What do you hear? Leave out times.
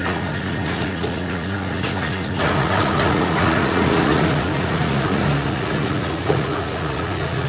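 Miele Softtronic W5820 front-loading washing machine running a wash cycle: a steady low hum with water noise in the drum.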